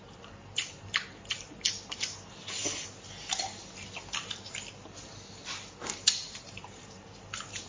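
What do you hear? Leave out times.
Close-up eating of whole brine-soaked shrimp: a run of sharp, wet clicks and smacks from chewing and handling the shrimp, with brine dripping back into the bowl.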